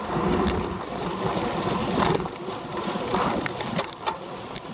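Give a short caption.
Wind rushing over the microphone of a handlebar-mounted camera on a road bike at race speed, with tyre and road noise.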